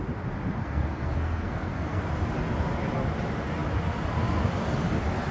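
Road traffic at a junction: a steady hum of vehicles with a low rumble, and a single-deck bus passing close in the second half, when the noise grows brighter.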